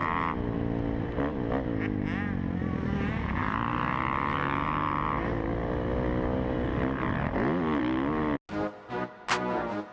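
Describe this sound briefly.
Dirt bike engine ridden hard on a motocross track, revving up and dropping back over and over through shifts and turns, heard from a camera mounted on the bike.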